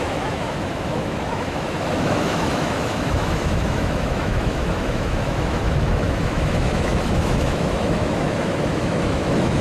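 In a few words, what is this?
ocean surf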